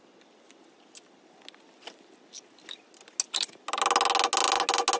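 Bronze and brass lighter-cap pieces being fitted together by hand: a few faint clicks, then, about three and a half seconds in, nearly two seconds of dense metal scraping and rapid clicking.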